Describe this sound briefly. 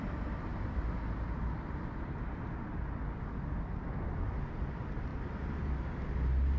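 City street traffic.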